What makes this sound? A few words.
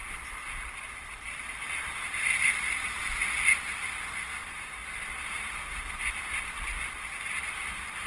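wind noise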